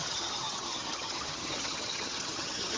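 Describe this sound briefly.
1/9-scale RC rally car with a 3300 kV brushless motor running at speed on loose dirt: a high motor whine mixed with tyres spraying grit, swelling and fading as the car accelerates, slides and passes.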